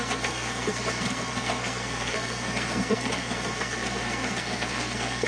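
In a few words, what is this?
tractor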